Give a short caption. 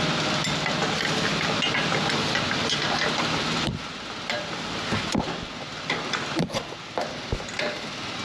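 Aerosol can of penetrating oil sprayed in two short hissing bursts onto rusted exhaust Y-pipe flange bolts.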